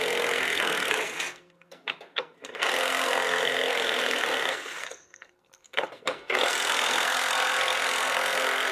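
Cordless impact driver with a 10 mm socket, run three times, undoing the screws that hold a washing machine's concrete counterweight. The third run is the longest, and there are a few small clicks in the gaps between runs.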